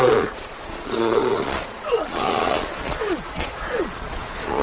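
A bear growling and roaring in several rough bursts, with a few short falling cries between them, over a steady hiss.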